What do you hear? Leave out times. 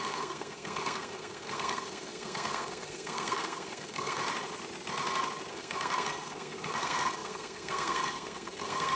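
Model traction engine's steam engine running on live steam at 50 psi.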